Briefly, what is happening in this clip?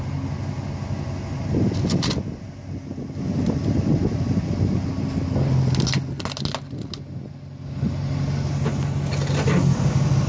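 Dodge pickup truck engine idling with a steady low hum as the truck creeps its tyre over a plastic calculator, with a few sharp clicks breaking through.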